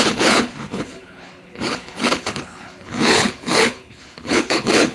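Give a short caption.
A pencil sketching on a large linen canvas: about a dozen short strokes drawn against the canvas in quick bursts as the composition is laid out.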